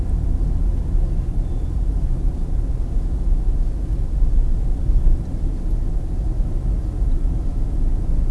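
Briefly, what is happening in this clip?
Steady low rumble of a car driving at about 60 km/h, heard inside the cabin: engine and tyre-on-asphalt road noise.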